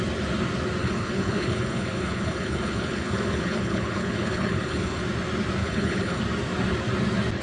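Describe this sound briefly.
Steady low machine hum, like a small motor or fan running.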